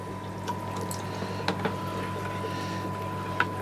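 Water running steadily through the overflow and drain plumbing of an aquarium rack on an auto water change system, with a few small clicks and a low, steady hum underneath.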